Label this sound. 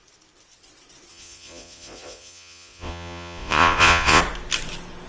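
orbital sander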